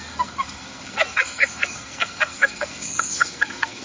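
Two women laughing hard in a run of short, breathless, high-pitched bursts, about five a second, with a brief high squeal about three seconds in.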